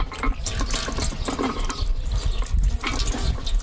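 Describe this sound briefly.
Water splashing and dripping in an enamel basin as a small child's hands are rubbed and rinsed in it, in many irregular little splashes.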